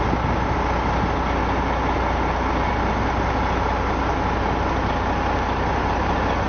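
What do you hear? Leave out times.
Heavy diesel engines running steadily, a deep hum with a steady whine above it, while a container handler lifts a shipping container onto a military truck.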